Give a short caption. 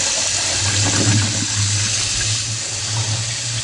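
Kitchen faucet running a steady stream of water into a stainless-steel sink.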